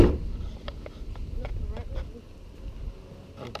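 Footsteps on pavement with scattered light clicks, over a low rumble of wind buffeting a body-worn camera microphone.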